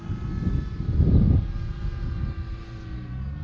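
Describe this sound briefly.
Radio-controlled model airplane's motor and propeller running with a steady drone whose pitch dips and rises a few times.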